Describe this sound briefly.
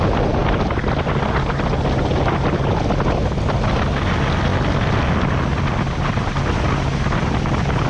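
Outboard motor of a small open boat running steadily under way, a constant low drone, with wind buffeting the microphone.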